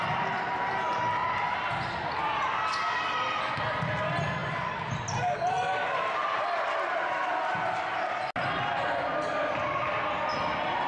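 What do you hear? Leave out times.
Live game sound in a gymnasium: a basketball bouncing on the hardwood court amid indistinct voices of players and spectators, echoing in the large hall.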